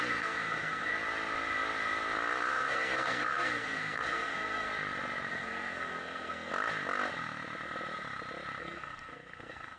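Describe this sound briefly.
Dirt bike engine running and revving as it is ridden over rough ground, the pitch rising and falling with the throttle, with clatter from the bike jolting over bumps.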